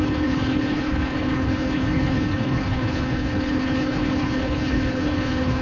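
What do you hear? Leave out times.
The single electric motor and propeller of a TBS Caipirinha 2 flying wing running at steady cruise throttle, giving an even whine that holds its pitch, over a steady rush of air.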